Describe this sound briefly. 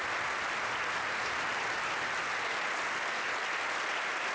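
A hush.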